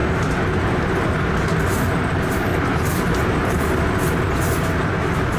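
Steady, loud low rumble of a high-speed train running fast through a long tunnel, heard from inside the carriage.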